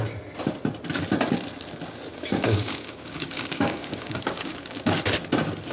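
Plastic bag packaging crinkling and rustling as it is handled, with irregular crackles and a few dull knocks.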